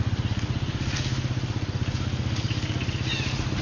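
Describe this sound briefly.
A motor runs steadily with a low, fluttering hum.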